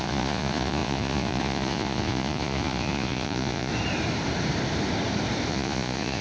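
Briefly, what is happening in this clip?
Heavy surf: large waves breaking and foaming over shore rocks, a continuous, even rush of water.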